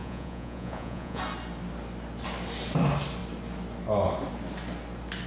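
Plastic clipper guard being fitted onto a cordless hair clipper: one sharp click about two and a half seconds in, then smaller knocks and a brief snap near the end, over a low steady hum.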